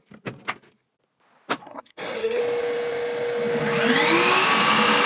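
A few light knocks, then a table saw's motor starts: a whine rises over about half a second as the blade comes up to speed, then runs steadily.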